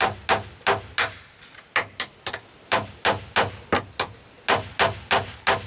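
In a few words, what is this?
hammer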